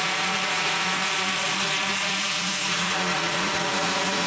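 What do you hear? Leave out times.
Steady multi-pitched hum of a multicopter drone's electric motors and propellers in flight.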